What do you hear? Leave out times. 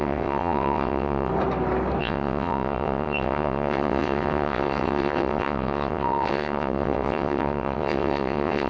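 Forestry harvester's diesel engine running under load with its hydraulics working, while the Naarva EF28 felling head grips thin hardwood stems. The blade shears them with frequent sharp cracks and snaps of wood and branches.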